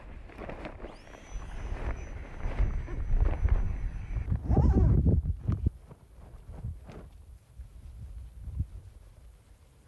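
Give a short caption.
Rustling and crinkling of nylon packraft fabric and a dry bag as gear is packed into an Alpacka Caribou packraft.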